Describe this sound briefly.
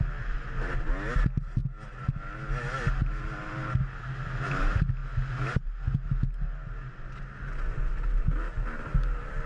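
Dirt bike engine revving up and down again and again as the bike accelerates and backs off around a motocross track, with wind rush and jolts from the bumps on the rider-mounted camera.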